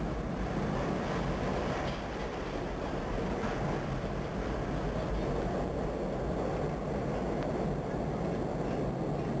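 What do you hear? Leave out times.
New York City subway train running along the track: a steady, loud rumble of wheels and rails.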